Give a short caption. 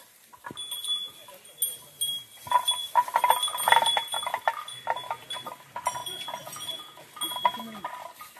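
Bells hung from the cows' necks clanking and ringing irregularly as the cattle move and graze.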